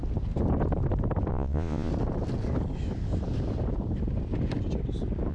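Wind buffeting the microphone outdoors: a loud, steady, low rumble with no distinct events.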